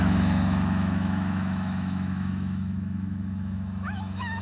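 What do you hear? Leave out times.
Fresh Breeze Monster 122 paramotor trike running at takeoff power, its engine and propeller drone steady and slowly fading as it climbs away.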